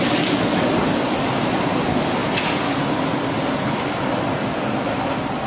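Detroit People Mover driverless train running along its elevated guideway, a steady rail rumble and hum that eases slowly as the train moves away.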